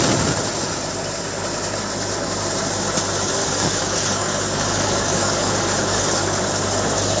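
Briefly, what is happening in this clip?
A Kamdhenu thresher runs at speed while threshing. A steady low engine hum sits under the noisy rush of its drum and blower.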